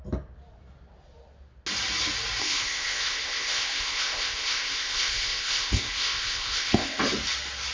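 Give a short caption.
A hand bench brush sweeping shavings across a work mat.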